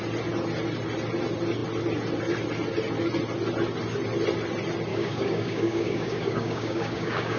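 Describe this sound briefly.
A steady mechanical hum from a small motor or fan runs under faint rustling of wet laundry being handled.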